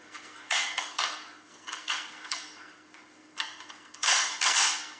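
Sharp metal taps and knocks, irregularly spaced and loudest near the end, as a steel barrel is tapped and worked into the slot of a satellite dish's steel bracket.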